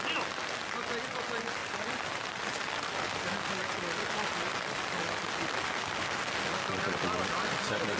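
Steady rain, a dense even hiss flecked with fine drop ticks, pattering on the canopy overhead.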